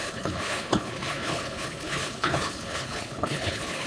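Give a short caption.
Smoked fish and caterpillars frying in oil in a stainless steel pot, sizzling steadily while being stirred, with frequent short clicks and scrapes of the stirring utensil against the pot.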